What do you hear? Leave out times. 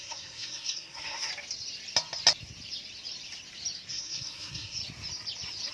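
Metal spoon stirring thin batter in a stainless steel bowl, with a few sharp clinks of the spoon against the bowl.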